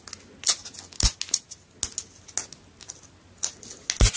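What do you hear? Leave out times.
Plastic wrapper crinkling and tearing as it is peeled off a ball-shaped toy lollipop. Many sharp clicks and taps come from handling the hard plastic shell.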